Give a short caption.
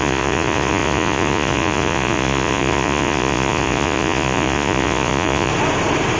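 An 80-ton SANY truck crane's diesel engine running steadily under hydraulic working, a dense even rumble.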